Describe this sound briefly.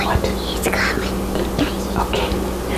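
A young child's soft, whispered voice in faint snatches, over a low steady hum.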